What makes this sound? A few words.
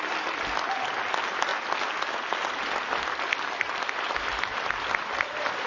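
applause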